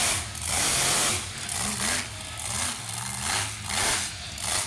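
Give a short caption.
Monster truck's engine running hard, revving up and easing off several times as the truck drives around the dirt arena.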